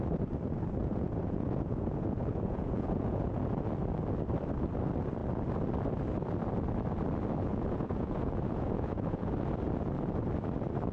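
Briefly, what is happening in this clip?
Steady wind rushing over a microphone mounted outside on a car's roof at highway speed, a low, even rumble of wind buffeting mixed with road noise.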